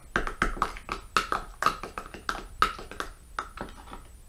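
Spoon clicking and tapping against the sides of a small plastic cup while stirring sticky slime, a quick irregular run of about four taps a second that grows fainter near the end.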